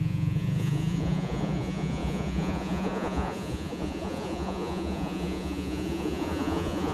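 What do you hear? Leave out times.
Motorcycle engine running while being ridden.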